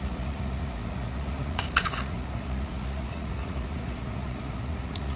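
Steady low background hum with a quick cluster of light clinks about one and a half seconds in and two fainter ticks later: a metal mesh strainer knocking on the rim of a glass bowl while blended aloe vera gel is strained through it.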